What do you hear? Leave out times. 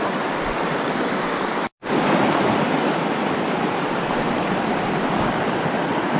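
River water rushing steadily over a shallow, rocky riffle.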